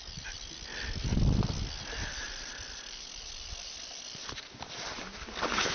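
Fly reel's click-and-pawl drag ratcheting steadily as a hooked fish pulls on the line. A low thump comes about one and a half seconds in.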